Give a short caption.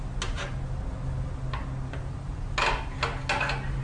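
Irregular light clicks and taps of a coil of soft 1/4-inch copper tubing being handled, its turns knocking against each other and the tabletop as they are spaced out by hand.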